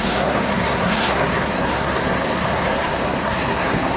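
Komatsu PC160 excavator's diesel engine idling steadily, a constant low hum, with a few faint clicks in the first second or so.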